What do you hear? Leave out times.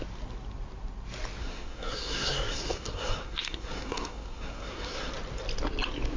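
Close-miked eating of sea snails in spicy sauce: a steady run of wet chewing and biting, with many short sharp clicks as the meat is pulled from the shells and eaten.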